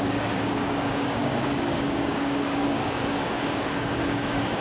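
Boeing 777 airliner's jet engines running at ground idle: a steady whooshing hum with a held low tone.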